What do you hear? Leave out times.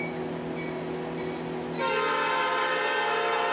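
Norfolk Southern GE AC44C6M locomotive sounding its Nathan P5 five-chime horn for the grade crossing.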